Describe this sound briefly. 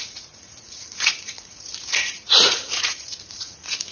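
Gloved hands kneading and squeezing a lump of soft, sticky biscuit dough.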